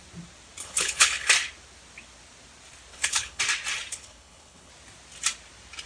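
Pages of a Bible being turned by hand: a quick cluster of crisp paper rustles about a second in, another about three seconds in, and one more near the end.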